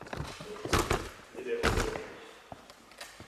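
Two heavy thumps about a second apart, with a voice speaking briefly between and after them and a few lighter knocks and clicks around them.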